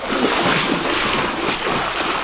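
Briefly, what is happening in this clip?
Water splashing and churning as a person wades into a lake and starts swimming.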